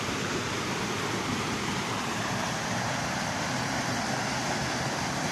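Small waterfall pouring over a ledge of stone slabs into a stream: a steady rush of falling water.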